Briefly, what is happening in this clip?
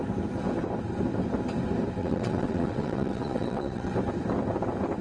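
Komatsu PC3000 hydraulic mining excavator running steadily as its long boom lowers the bucket into the water, an even mechanical drone with no sharp knocks.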